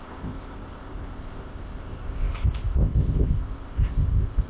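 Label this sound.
metal bars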